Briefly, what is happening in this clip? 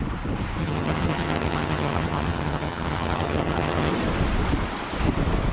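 Small waves washing onto a sandy beach, with wind noise on the microphone.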